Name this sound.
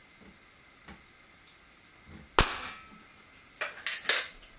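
air pistol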